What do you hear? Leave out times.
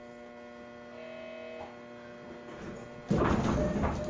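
Air-operated sliding doors of a JNR 213 series electric train closing.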